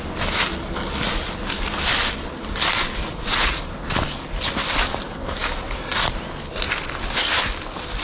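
Footsteps crunching through dry leaf litter, about one step every three-quarters of a second, with a couple of sharp clicks partway through.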